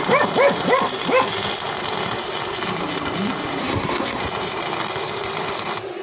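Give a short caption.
Stick-welding arc from a cheap Wert Mini 200 inverter running a 2.5 mm electrode at about 70 A on a steel pipe: a crackling hiss.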